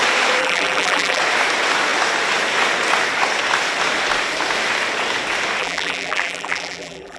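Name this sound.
applause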